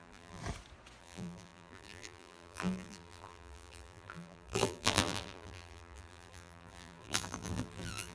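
A set of keys jangling as they are picked up and carried, among a series of sharp clicks and knocks from handling and a door being opened.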